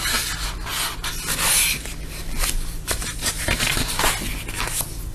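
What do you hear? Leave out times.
Pages of a large hardcover book being turned and handled: a series of papery swishes and rustles.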